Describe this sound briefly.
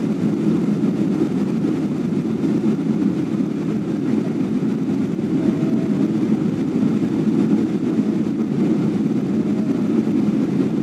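Steady low cabin noise of a jet airliner descending on approach to land, heard from inside the passenger cabin at a window seat.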